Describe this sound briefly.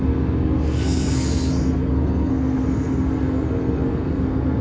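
Airliner cabin noise at cruise: a steady drone of engines and rushing air with a constant low hum.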